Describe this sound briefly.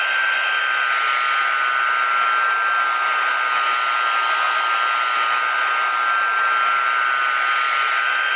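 Pratt & Whitney JT9D-7 turbofan engines of a Boeing 747-200 running at a constant setting: a steady, loud rushing drone with a high, unwavering whine of several close tones on top. Nothing in it rises, falls or stops.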